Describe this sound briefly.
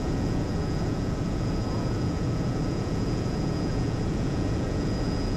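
Helicopter in flight: steady, unbroken rotor and engine noise, heavy in the low end, with a faint constant high whine running through it.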